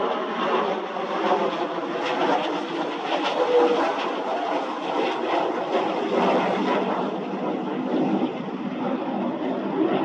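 F-22 Raptor's twin Pratt & Whitney F119 turbofans passing low overhead with the landing gear down: a loud, steady jet noise with a rough crackling edge, strongest in the middle of the pass.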